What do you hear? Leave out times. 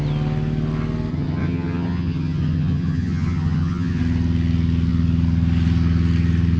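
Cessna 150's four-cylinder Continental O-200 engine and propeller running at low taxi power as the plane rolls past.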